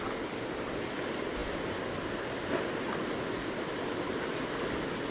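Steady wash of sea and wind around a small boat, with a single faint click about two and a half seconds in.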